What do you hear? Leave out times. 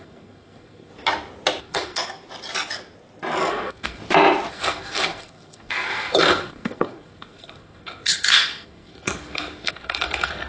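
Kitchen food-prep sounds in quick succession: a jar of pickles being opened, a chef's knife chopping on a wooden cutting board, and clinks and knocks of stainless steel mixing bowls and utensils. The sounds come as separate short knocks and clinks, some in quick runs, with brief pauses between them.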